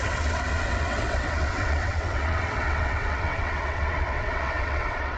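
Boeing 777-300ER's GE90 jet engines running loud and steady as the airliner rolls out just after touchdown, over a deep rumble.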